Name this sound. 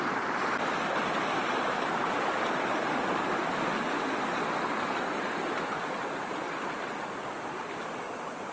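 river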